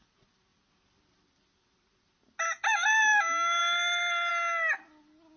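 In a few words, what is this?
rooster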